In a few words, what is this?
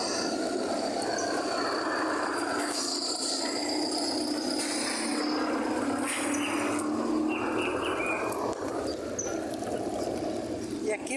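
water leak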